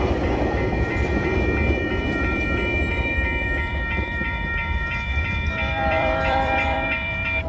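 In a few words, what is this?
freight train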